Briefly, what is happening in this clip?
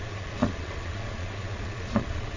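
Kitchen knife chopping leafy greens on a cutting board.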